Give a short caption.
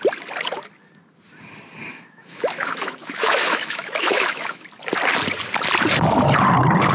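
Lake water splashing and sloshing in irregular bursts as someone wades barefoot over rocks into the shallows.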